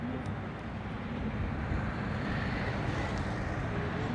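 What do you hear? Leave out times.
Airbus A380-841's Rolls-Royce Trent 970 jet engines on final approach: a steady rushing noise that grows gradually louder as the airliner nears.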